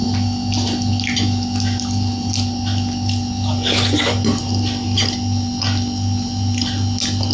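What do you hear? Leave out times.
Chewing and small irregular clicking mouth sounds of someone eating rice by hand, over a steady low hum.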